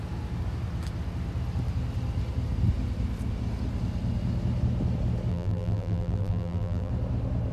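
Dodge Ram 1500's V8 idling through a twin 3-inch cat-back exhaust with round-body mufflers and 5-inch tips: a steady, deep, fat idle, lumping over.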